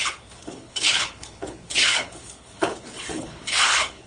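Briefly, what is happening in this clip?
Wooden stave pushed repeatedly along a cooper's long jointer plane, each stroke a rasping shave as the iron cuts the stave's edge.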